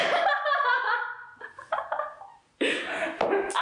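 Women laughing in bursts, some of the laughs breathy and cough-like.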